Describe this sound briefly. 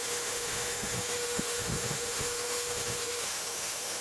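Electric angle grinders running and grinding steel welds and plate, with a steady high motor whine and a harsh rasping hiss. The sound jumps between several grinding passes.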